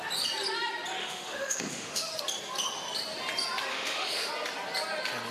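Basketball court sound on a hardwood floor: a ball bouncing and sneakers squeaking in short high chirps, over voices in a large hall.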